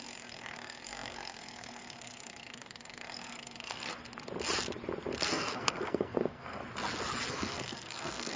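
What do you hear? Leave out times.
Small inner-spool spinning reel, a Diamond Reel Micro II 301, being cranked steadily to retrieve the lure, with a continuous gear noise.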